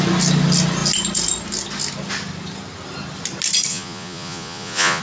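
Small metal clinks and clicks of motorcycle disc-brake parts being handled as the caliper and pads are taken off, with a sharp cluster of clinks a little past halfway and a single clink near the end. A low engine hum fades out about half a second in.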